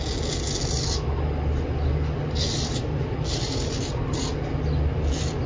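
Straight razor scraping lather and stubble off a cheek in several short strokes, each a brief raspy hiss, the longest lasting about a second. A low steady hum runs underneath.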